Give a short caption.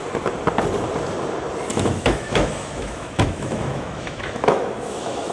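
Skateboard wheels rolling over concrete and wooden ramps.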